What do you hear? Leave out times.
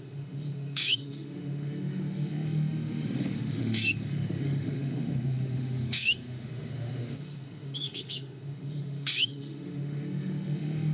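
Young domestic canary giving sharp 'cuit' calls.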